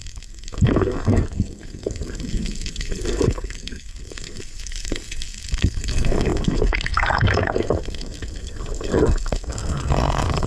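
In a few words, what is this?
underwater water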